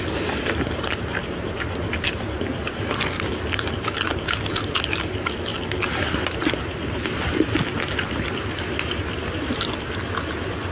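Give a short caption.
Close-up eating sounds of fish head curry and rice eaten by hand: chewing with many short wet clicks and smacks of the mouth and fingers, scattered unevenly. A faint steady high-pitched whine runs underneath.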